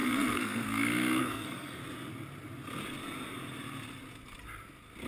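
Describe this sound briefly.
Motocross bikes revving hard on the track.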